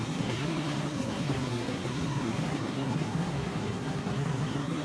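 Steady outdoor background noise: a low, even rumble with a fainter hiss above it.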